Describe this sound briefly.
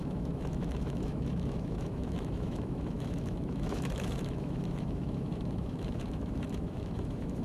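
Car engine and road noise from inside a moving car.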